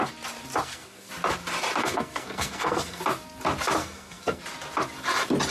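A boat water heater, a metal box, being hauled up through a wooden companionway: a run of about a dozen irregular knocks and bumps against the woodwork, some with short scrapes.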